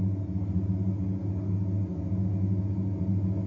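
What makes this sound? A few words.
hum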